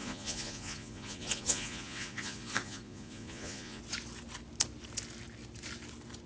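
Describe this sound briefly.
Thick, glossy, creamy slime being pressed, poked and stretched by hand, giving irregular sticky pops and clicks that come in clusters.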